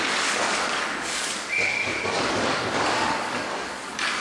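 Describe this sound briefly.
Ice hockey game play: skates scraping the ice and sticks and puck clacking.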